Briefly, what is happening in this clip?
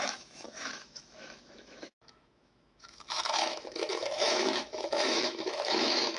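Ice being bitten and chewed, with many sharp crunches in quick succession.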